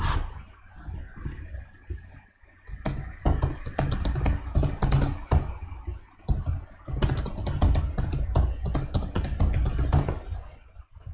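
Typing on a computer keyboard: quick runs of keystrokes starting about two and a half seconds in, with a short pause in the middle, stopping shortly before the end.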